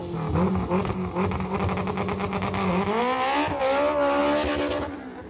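Two K20-swapped Honda Civic EG hatchbacks held at steady high revs with a rapid stutter, then launching about two and a half seconds in: the four-cylinder engine note climbs in pitch and fades away as they pull off down the road.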